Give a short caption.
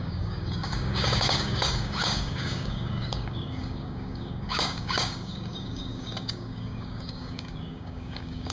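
Airsoft guns firing scattered single shots.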